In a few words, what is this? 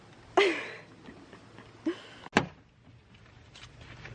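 car door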